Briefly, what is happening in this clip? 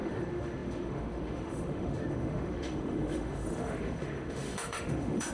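Steady rumble of a moving passenger train heard from inside the car.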